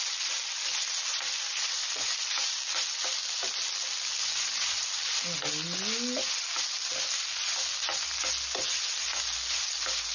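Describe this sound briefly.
Fried rice with diced carrots and soy and oyster sauce sizzling in a hot non-stick frying pan, stirred and turned with a wooden spatula that scrapes and taps against the pan in many short clicks over a steady sizzle.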